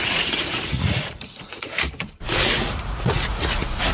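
A pleated cab window blind being drawn along its track: a sliding rasp, then a sharp click about two seconds in as it catches. After a break, a knock.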